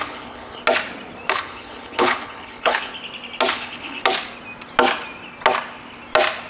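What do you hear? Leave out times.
Two large knife blades, one in each hand, chopping into a dead tree trunk.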